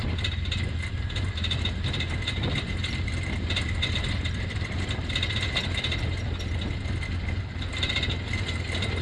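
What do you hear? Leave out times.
Side-by-side UTV engine running steadily at low trail speed, with a constant high whine above the low drone. Short knocks and rattles come through as the machine rolls over the rocky trail.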